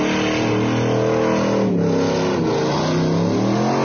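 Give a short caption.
A stripped Mercedes CLS550's V8 engine running at high revs as the car spins donuts, its rear tyres screeching and smoking on the asphalt.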